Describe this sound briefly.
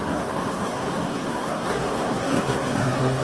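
Ceccato Ginga WD rollover car wash running, its rotating side and top brushes scrubbing a wet car: a steady swishing of bristles and water over the machine's motor drive.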